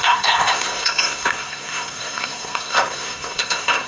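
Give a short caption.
Lumps of charcoal clacking and rattling against one another and the perforated metal brazier as they are packed in by hand to lay the fire.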